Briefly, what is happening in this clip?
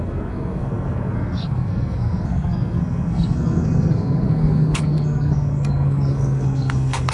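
A model toy car being crushed under Nike Air Max 90 trainers, its body cracking and snapping. There are a few single sharp cracks in the first part.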